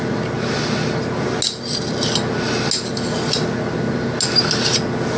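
Metal serving spoon clinking against a plastic mixing bowl of mayonnaise and mustard: a handful of short, sharp taps at irregular intervals, several in quick succession near the end.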